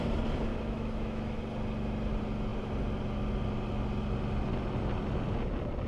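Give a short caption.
Motorcycle engine running steadily under way, its pitch shifting a little with speed.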